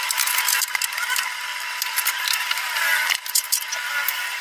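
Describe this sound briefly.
A soft broom sweeping a tiled floor, pushing scattered plastic toy blocks that click and clatter irregularly across the tiles.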